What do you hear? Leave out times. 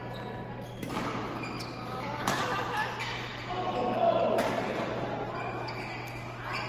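Badminton rackets striking a shuttlecock in repeated sharp hits through a doubles rally, echoing in a large sports hall, with voices from around the hall and a steady low hum underneath.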